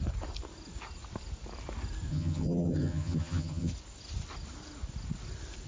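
Wagyu cow and nursing calf shuffling and grazing in pasture grass: soft, irregular rustles and knocks, with one louder low burst about halfway through.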